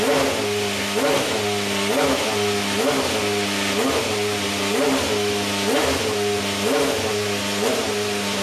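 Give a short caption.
Toyota TS040 Hybrid's V8 engine running while the car stands still.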